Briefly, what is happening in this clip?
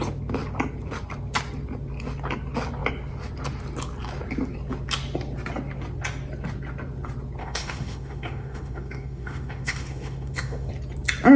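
Close-up chewing of crunchy salad (lettuce and seasoned tortilla strips), with many small crunches and mouth clicks.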